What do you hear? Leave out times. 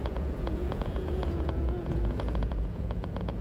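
Heavy low drone of a truck engine and road noise heard from inside the cab while driving.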